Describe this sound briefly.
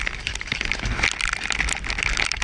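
Heavy rain hitting a helmet-mounted GoPro camera's housing close to the microphone: a steady, thick crackle of drops.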